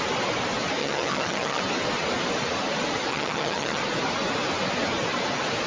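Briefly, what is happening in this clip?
Dettifoss waterfall's heavy torrent plunging into its canyon: a loud, steady, unbroken rushing of water.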